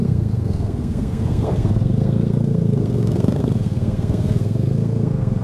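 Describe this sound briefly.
Motorcycle engine running steadily as the bike rides along, heard from on board the bike.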